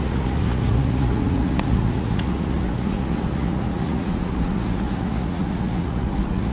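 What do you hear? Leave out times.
Whiteboard being wiped clean with a handheld eraser: continuous soft rubbing of the eraser pad across the board, over a steady low hum.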